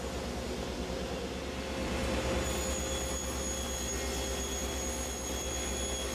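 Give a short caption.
Table saw and dust collector running steadily while a cabinet panel is crosscut on a crosscut sled.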